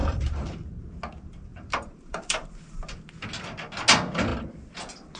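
Irregular knocks and clatters of objects being handled, with the loudest thuds near the start and about four seconds in.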